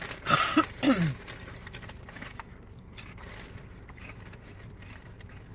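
A person eating in a car: chewing with small crunches and clicks. About half a second in there is a short vocal sound falling in pitch.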